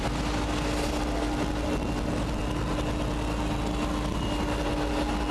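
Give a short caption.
All-weather lifeboat's engines running steadily under way, with wind and sea noise over them.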